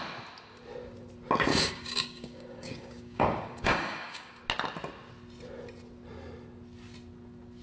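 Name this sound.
wood knocking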